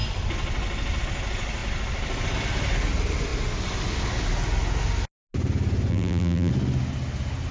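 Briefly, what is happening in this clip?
Traffic on a flooded street: a motor vehicle engine running under a steady rush of noise.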